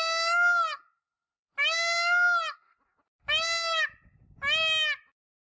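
Indian peafowl calling: four loud, drawn-out calls in quick succession, each under a second long, with short silences between them.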